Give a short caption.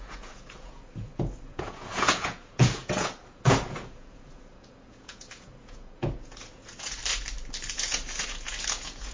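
Hands handling a trading-card hobby box.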